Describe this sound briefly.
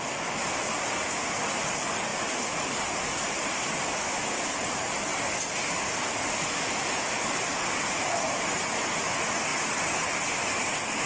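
Rain falling steadily, an even hiss with no distinct events.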